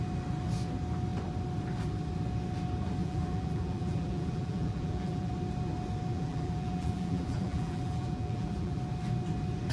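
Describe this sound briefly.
Kawasaki C151 metro train running, heard inside the car: a steady low rumble with a thin steady electric hum.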